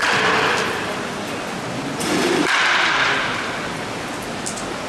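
Baseball bats hitting pitched balls twice, a couple of seconds apart. Each hit is loud and sudden, with an echo that dies away over about a second in a large indoor hall.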